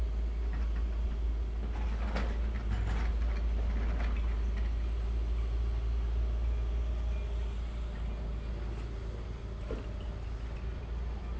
Basingstoke Road, Reading, UK - Demolition of old pink Art Deco factory recorded from Ultima Business Solutions Carpark
Recorded through the fence looking directly onto the building site until I was told to get off because it's private property.